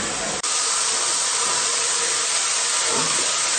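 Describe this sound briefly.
Steady hiss of steam from a 1919 Nydqvist & Holm steam locomotive, heard from its cab.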